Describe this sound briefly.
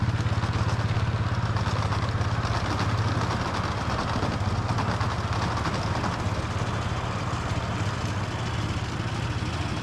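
Small engine of a 7½-inch gauge miniature locomotive running with a steady low hum as it hauls a train past.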